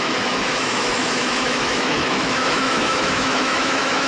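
JNR 80-series EMU motor car Moha 80342 running, with its nose-suspended traction motors and gears giving a steady rumble and hiss. About halfway in, a higher whine comes in and rises slightly.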